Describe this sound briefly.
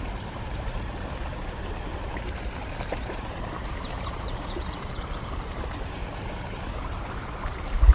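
Stream water running faintly and steadily.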